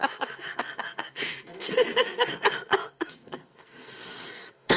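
A person's voice in short, quick bursts mixed with rustling bedding and small clicks and knocks as someone shifts about on a hospital bed, with one loud rustle near the end.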